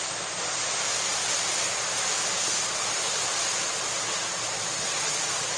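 Steady rushing hiss of wind and water on a choppy sea, loud and even throughout.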